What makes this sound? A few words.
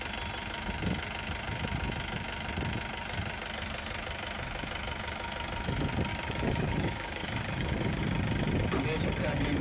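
jeep engine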